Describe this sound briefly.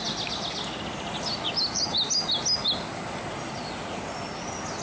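A songbird singing outdoors.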